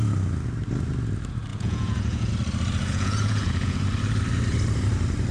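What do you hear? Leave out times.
Royal Enfield 650 parallel-twin engine running steadily as the motorcycle rides at low speed, heard from the rider's seat.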